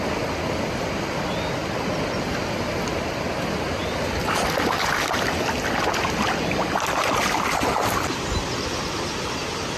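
Steady rush of running water, with two short bursts of crackling noise, one about four and a half seconds in and one about seven seconds in.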